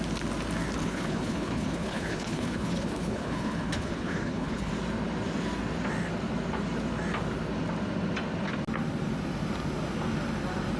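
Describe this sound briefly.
JCB 3DX backhoe loader's diesel engine running steadily as the backhoe arm digs, with scattered sharp clanks and knocks from the bucket and arm linkage.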